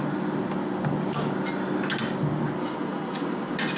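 A few light, sharp clicks of tools and small metal fuel-system parts being handled, the clearest two under a second apart near the middle, over a faint steady low hum.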